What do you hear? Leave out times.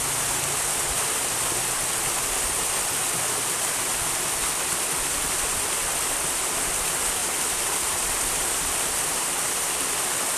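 Small mountain stream rushing steadily, an even, unbroken hiss of flowing water.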